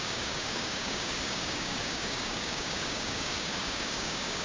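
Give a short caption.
Steady, even rush of fast-flowing floodwater, a continuous roar with no break in its texture.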